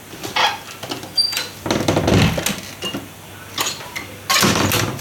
Sound effects > Other mechanisms, engines, machines
Messing with doors on a closet. Recorded with my phone.